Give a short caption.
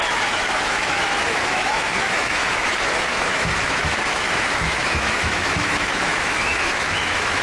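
Concert audience applauding, with a few cheering voices; the clapping holds steady.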